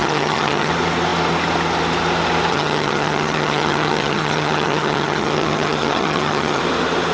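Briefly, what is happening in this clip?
Steady hum of running electric machinery: a constant low drone with a few steady tones under an even whooshing hiss, from the powered-up wire EDM and the pedestal fans beside it.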